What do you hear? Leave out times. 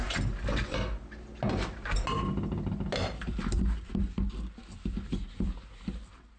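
Ceramic pots being washed in a stainless-steel kitchen sink.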